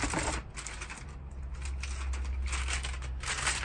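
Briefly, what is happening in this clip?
Aluminium foil crinkling and crackling in irregular clicks as it is folded and crimped around fish by hand.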